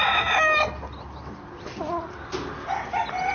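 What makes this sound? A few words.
chicken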